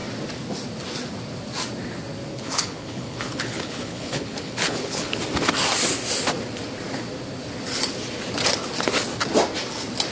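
Small child eating Cheetos Puffs: faint scattered small clicks and rustles, with a longer rustle about six seconds in.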